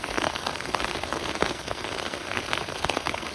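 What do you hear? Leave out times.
Heavy rain falling steadily, with many individual drops striking close by as sharp ticks over the constant hiss.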